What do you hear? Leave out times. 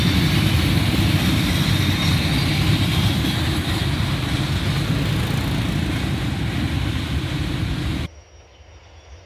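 Freight train's boxcars rolling past close by: a loud, steady noise of steel wheels on the rails that stops abruptly.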